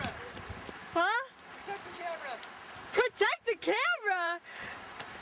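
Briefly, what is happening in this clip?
Teenagers shouting and calling out during a game, with wind noise on the microphone.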